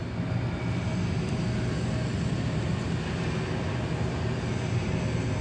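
Soda vending machine's refrigeration unit running: a steady low hum with faint tones above it.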